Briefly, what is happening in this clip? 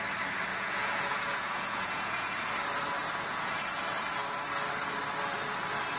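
John Deere 2755 tractor's diesel engine running under load, with a pull-type John Deere forage harvester chopping standing corn stalks. The sound is a loud, steady mechanical din from the engine, cutterhead and blower.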